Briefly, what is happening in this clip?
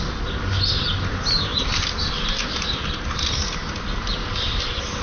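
Small birds chirping on and off in the background, over a steady low rumble.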